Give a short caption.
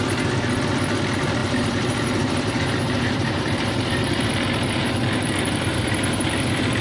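Portable drum concrete mixer's engine running steadily while the mixer turns.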